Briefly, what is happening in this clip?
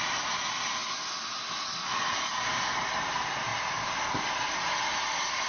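Liquid nitrogen jetting from a nozzle into a steel bowl of cream mix to flash-freeze it into ice cream.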